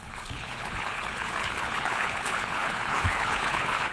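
Audience applause in a large hall, building up over the first second and then holding steady.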